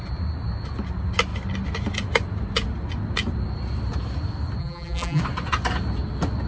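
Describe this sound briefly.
Scattered short clicks and knocks of plastic light connectors and trim being handled and snapped together while wiring a car's front lights, over a steady low rumble.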